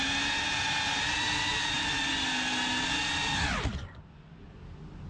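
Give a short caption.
Cinewhoop FPV drone's motors whining at a high, steady pitch.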